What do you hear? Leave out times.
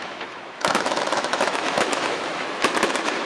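Fireworks display.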